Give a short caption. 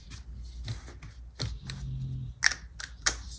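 Scattered light clicks and taps with paper handling as a paper sticker is glued down on a planner page.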